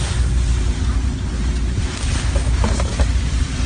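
Steady low rumble of store background noise on a handheld camera's microphone, with faint handling rustles as a small cardboard product box is picked up near the end.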